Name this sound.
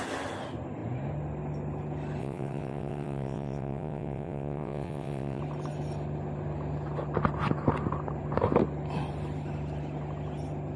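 engine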